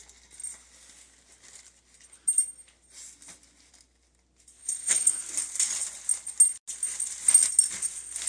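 A small dog shoving a plastic-wrapped pack of toilet paper across a tile floor with its head: a clatter of small scrapes, clicks and rustles. It is sparse at first and gets busy and louder about four and a half seconds in.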